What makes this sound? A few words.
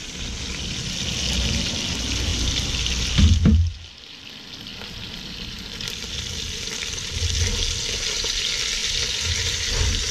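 frying fish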